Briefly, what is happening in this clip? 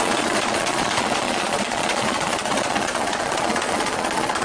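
Large vintage Aultman Taylor gas tractor engine running hard under load as it pulls a plow, with a fast, even exhaust beat.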